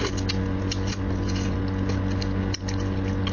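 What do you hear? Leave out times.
Close-miked eating sounds: wet clicks and lip smacks of someone chewing braised crucian carp and working out its small bones, over a steady low hum.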